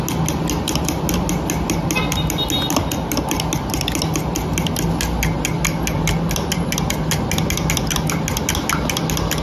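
A fork beating eggs and milk in a plastic tub, its tines tapping the sides in a quick, steady rhythm of clicks.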